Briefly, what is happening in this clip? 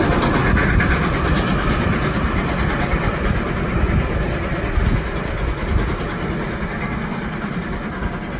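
Steam-hauled passenger train drawing away from a standstill: the coaches roll past on the rails while the sound of Peppercorn A1 class locomotive 60163 Tornado fades steadily into the distance.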